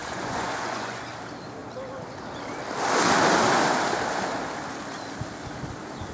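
Small waves washing onto a pebble shore, with wind buffeting the microphone; one wash swells louder about three seconds in, then fades.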